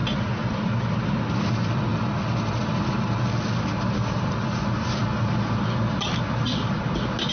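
Chili flakes, sesame seeds and cumin frying in hot oil in a wok as they are stirred, a steady frying noise over a low rumble, with a few sharp clicks of the metal spatula against the wok near the end.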